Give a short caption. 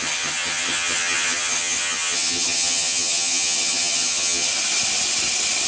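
Diesel engine of a band sawmill running steadily with a fast, even beat, while the band saw blade hisses through a log. The sound shifts abruptly a few times.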